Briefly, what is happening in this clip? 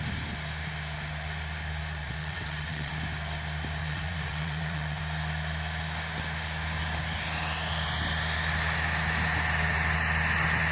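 Yanmar EF454T tractor's diesel engine running steadily as the tractor pulls a disc ridging plough through soil, growing louder as it draws near.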